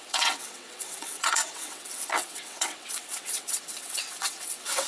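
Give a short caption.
Metal parts of a Disston back saw clinking and clicking as the wooden handle is fitted onto the steel blade.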